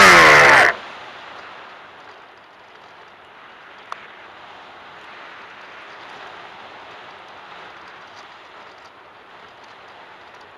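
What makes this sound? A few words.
model plane motor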